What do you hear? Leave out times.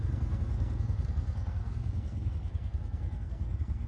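Polaris Ranger 1000's twin-cylinder engine idling steadily.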